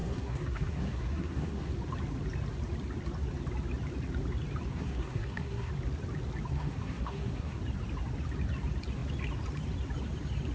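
Shallow woodland stream trickling, a faint steady rush of water with small scattered splashy ticks.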